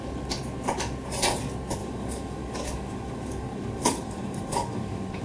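A handful of faint, scattered clicks and taps, the loudest a little over three and a half seconds in, over a steady low room hum.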